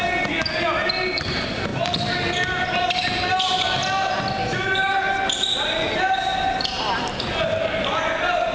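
A basketball dribbled on a hardwood gym court, its bounces heard among steady, indistinct shouting and chatter from players and spectators, echoing in the large gym.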